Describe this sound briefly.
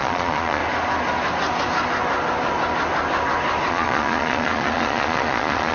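WDM-3D locomotive's 16-cylinder ALCO 251 diesel engine running with a steady, even chugging.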